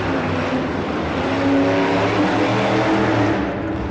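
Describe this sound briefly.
Monster truck's supercharged V8 engine revving as the truck drives across dirt. Its pitch wavers.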